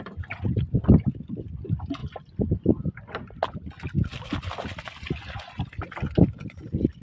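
A woven bamboo fish trap being handled on a wooden boat: a run of irregular knocks and rattles as the bamboo slats bump against the deck and hull. Water splashes for a second or so just past the midpoint.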